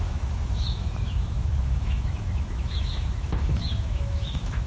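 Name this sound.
bird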